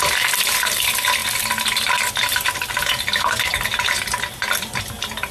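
Hot frying oil sizzling and crackling in a pot as the last chicken wing is lifted out and floating browned bits are skimmed off, with a few sharp clicks. The sizzle dies down steadily over the last few seconds.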